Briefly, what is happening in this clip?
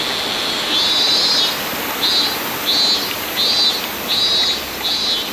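Cicadas calling.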